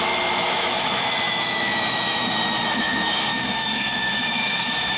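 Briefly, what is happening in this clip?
Portable table saw ripping a rough-sawn board along its fence.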